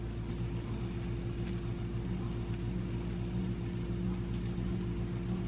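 A steady low mechanical hum, with faint scrapes and light taps of a metal fork spreading mashed avocado on English muffin halves over a wooden cutting board. The hum drops in level suddenly near the end.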